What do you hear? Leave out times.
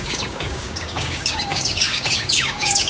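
Birds chirping.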